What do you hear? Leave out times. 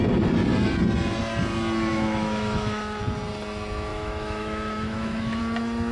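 Propeller engine of a Zero fighter plane flying overhead.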